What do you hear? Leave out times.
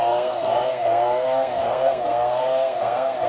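STIHL two-stroke chainsaw at full throttle ripping a coconut log lengthwise, holding a steady pitch.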